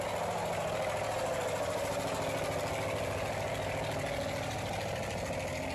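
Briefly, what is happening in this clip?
Inboard engines of wooden river cargo boats running steadily as they pass close by, over the loud rush of turbulent water churning through a sluice gate.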